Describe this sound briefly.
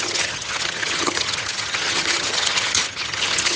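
Clear slime full of foam beads being stirred and squeezed by hand in a glass dish: crunchy, crinkly crackling with a few sharp clicks.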